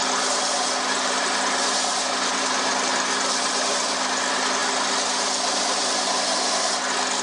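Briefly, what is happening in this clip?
Combination belt-and-disc sander running steadily with a motor hum, as a small wooden box is pressed against its moving sanding belt. The hiss of wood being sanded comes and goes as the box is worked on and off the belt.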